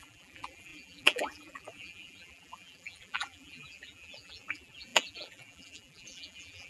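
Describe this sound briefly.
Koi and goldfish feeding at a pond's surface, sucking in floating food pellets with irregular wet pops and smacks.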